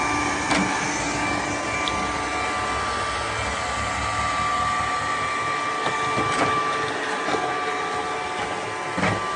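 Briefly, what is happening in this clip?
Robot vacuum cleaner running: a steady motor and brush whine with several held tones, broken by a few short sharp knocks scattered through.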